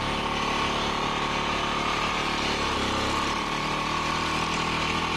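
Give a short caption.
Honda Foreman 500 ATV's single-cylinder engine running under load as the quad rides through a couple of inches of snow.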